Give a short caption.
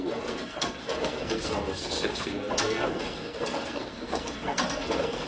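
A small battery-powered drive turning a weighted rotating arm at full speed, about 60 RPM, giving a continuous ratcheting, gear-like mechanical clatter with small repeated clicks.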